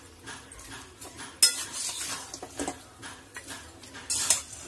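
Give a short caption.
A metal spatula stirring and scraping spice-coated raw mutton and onions around a metal kadai, clinking against the pan in irregular strokes.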